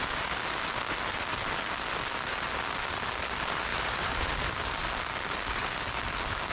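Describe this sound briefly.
Heavy rain falling steadily, a dense hiss of drops.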